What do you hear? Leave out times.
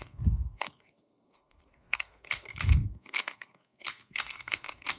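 Plastic layers of a 3x3 Rubik's Cube clicking and clacking as they are turned quickly, in runs of rapid turns with short pauses between, on the way to a solved cube. A few dull thumps come in between the runs.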